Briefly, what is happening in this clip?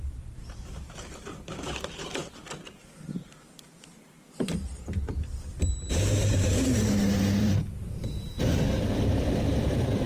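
12-volt DeWalt cordless drill driver running in short bursts, driving stainless steel screws into the plastic hatch ring.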